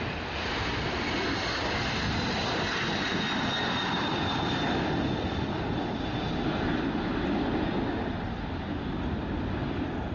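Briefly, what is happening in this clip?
Twin turbofan engines of a Boeing 767-300 at takeoff thrust as the airliner climbs out.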